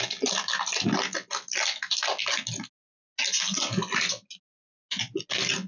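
A foil Pokémon booster pack crinkling and rustling with the cards as it is handled and opened: a quick run of short crackles, a pause, then two more short bursts.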